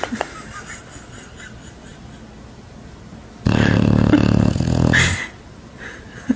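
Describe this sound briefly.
English bulldog snoring in its sleep.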